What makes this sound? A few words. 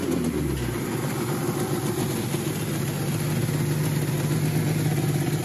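motorcycle engine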